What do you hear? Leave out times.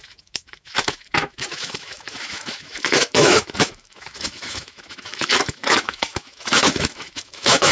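Bubble wrap being pulled apart and unwrapped by hand, the plastic tearing and crinkling in irregular bursts.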